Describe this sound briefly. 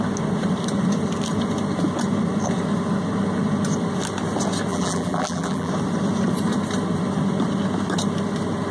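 A steady low hum, with a few sharp clicks from hands and metal tweezers handling compost in a plastic tub.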